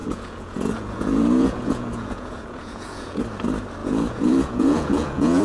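Beta RR 300 single-cylinder two-stroke enduro engine running at low revs with short throttle blips, a quick run of them after a few seconds and the biggest rev near the end.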